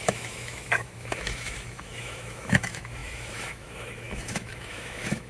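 Footsteps across a concrete tile roof: irregular short knocks and clacks of tiles shifting underfoot, the loudest nearly three seconds in, typical of loose roof tiles being walked on.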